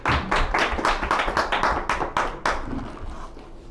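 A small audience clapping at the close of a talk: many sharp hand claps at once, thinning out and dying away after about three seconds.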